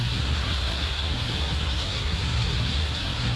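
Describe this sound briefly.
Steady outdoor background noise from a nest-cam microphone: a low rumble under an even hiss, with no calls or other distinct events.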